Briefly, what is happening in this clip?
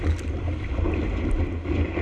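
Surf rushing and splashing around a surfboard moving through breaking whitewater, heard from a camera mounted on the board's nose. The water and wind buffet the microphone with a heavy low rumble and crackle, and the sound stays loud.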